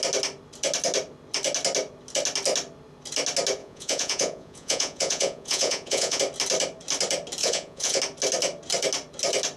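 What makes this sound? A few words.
relay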